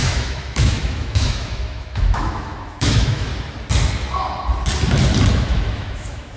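Basketball thudding on a wooden gym floor as it is dribbled and passed. There are irregular thuds about once a second, with an echo from the hall.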